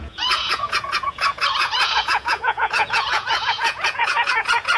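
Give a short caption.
Green junglefowl lure call.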